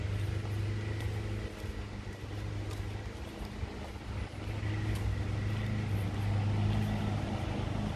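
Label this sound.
motor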